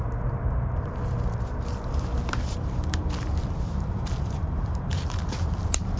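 Footsteps crunching through dry leaves, twigs and scattered debris, with irregular crackles and snaps and a sharper snap near the end, over a steady low rumble.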